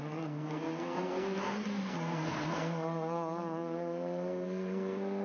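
Rally car engine at high revs, accelerating with its pitch climbing steadily and a short break at a gear change about one and a half seconds in. It cuts off suddenly near the end.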